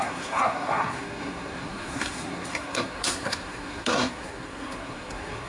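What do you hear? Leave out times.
Irregular clicks and knocks of fish pieces and fingers against a steel bowl as the fish is hand-mixed with masala.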